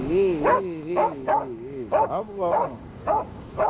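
A dog whining in a long wavering tone, then yipping in short excited yelps, about two a second.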